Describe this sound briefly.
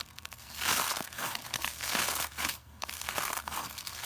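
Hands kneading and squishing slime, a long run of sharp sticky pops and clicks.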